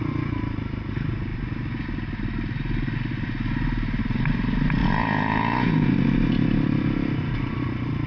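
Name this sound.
motorcycle engine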